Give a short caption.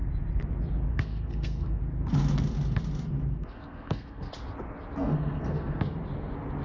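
Basketball bouncing on an asphalt court.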